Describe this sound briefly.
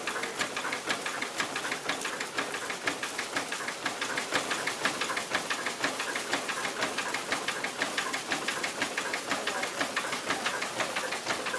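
Old wooden grist mill running: a rapid, steady clatter from the feed shoe's clapper shaking grain down onto the turning millstones.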